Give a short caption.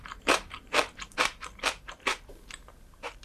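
Close-miked chewing of firm raw herring.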